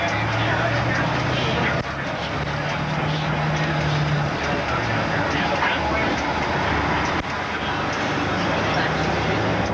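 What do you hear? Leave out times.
Bus engine running with road noise heard from inside the cabin as it drives through city streets.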